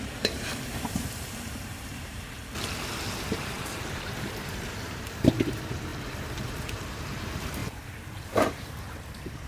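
Cauliflower florets deep-frying in hot oil in a large wok: a steady sizzle that grows louder about three seconds in and eases near eight seconds. A few sharp clinks of a metal ladle against the wok, one of them ringing briefly.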